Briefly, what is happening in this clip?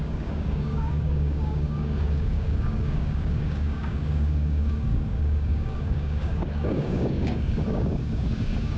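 Steady low machine rumble with people talking faintly behind it.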